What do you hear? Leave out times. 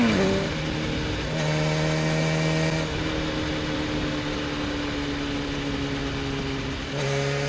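Sport motorcycle engine from an onboard camera, pulling steadily with its pitch stepping at each gear change.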